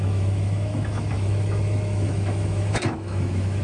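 An engine running steadily with a low hum, with a few light clicks and one sharp knock about three seconds in.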